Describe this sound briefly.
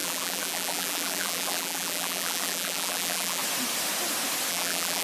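Broad curtain waterfall pouring over a rock wall into a plunge pool: a steady, powerful rush of falling water.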